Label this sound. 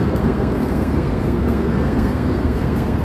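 background noise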